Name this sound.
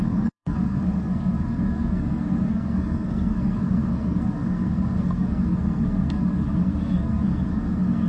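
background noise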